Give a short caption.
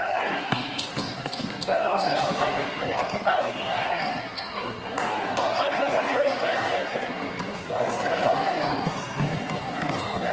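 A basketball being dribbled on a hardwood gym floor under a continuous mix of voices from spectators and players, shouting and calling out, in a large, echoing gymnasium.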